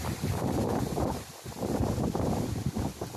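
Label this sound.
wind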